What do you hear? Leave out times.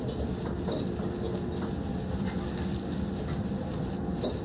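Egg fried rice being stir-fried in a wok: a steady sizzle with many irregular knocks and scrapes of a metal ladle against the wok, over a steady hum.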